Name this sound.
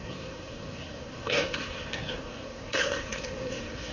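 pouring milk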